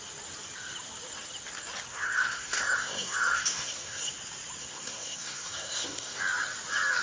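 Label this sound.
animal call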